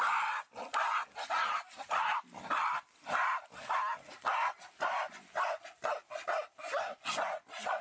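An animal barking in short, repeated calls, about two a second.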